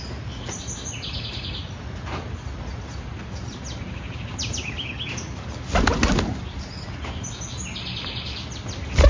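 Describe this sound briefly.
Domestic pigeons flapping their wings in three short bursts, the first the loudest. Faint small-bird chirps sound in between.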